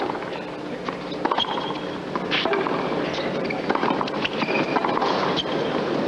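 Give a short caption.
Tennis rally on a hard court: racquets strike the ball back and forth.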